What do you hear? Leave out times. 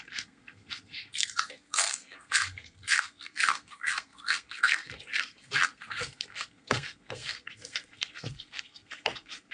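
Close-miked chewing of crunchy food.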